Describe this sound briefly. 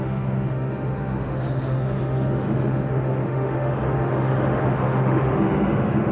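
AgustaWestland AW101 search-and-rescue helicopter flying low, its rotor and turbines making a steady drone with a low hum.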